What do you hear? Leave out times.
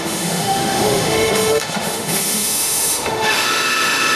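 Two-head automatic pouch filling machine running its fill cycles.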